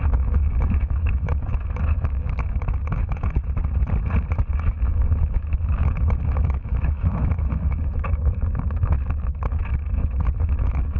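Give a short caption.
Mountain bike riding fast down a rough dirt trail, heard from a handlebar-mounted camera: a steady low rumble of wind on the microphone with a constant rattle of small knocks from the bike and tyres over the ground.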